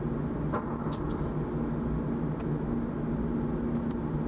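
Steady machinery drone and hum of a car ferry's vehicle deck (ship's engines and ventilation fans) echoing in the enclosed steel hold, with a few faint clanks over it.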